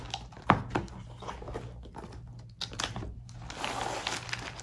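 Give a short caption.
Packaging being handled and torn open: a cardboard diamond painting kit box opened and its paper-wrapped contents pulled out, with crinkling and tearing in irregular bursts. A few sharp knocks come through it.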